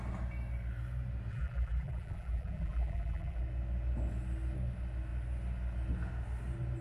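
Diesel engine running with a steady deep hum: a Hitachi six-tonne mini excavator working in demolition rubble.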